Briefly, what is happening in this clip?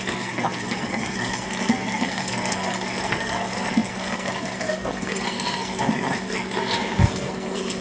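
Reef aquarium equipment running: a steady low hum from the tank's pumps over a constant wash of moving, trickling water.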